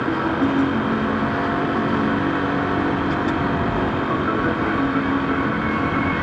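Car cabin while driving: steady road and engine noise.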